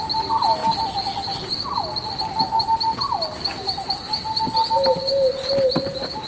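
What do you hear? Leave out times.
Night ambience: a steady, high cricket trill throughout.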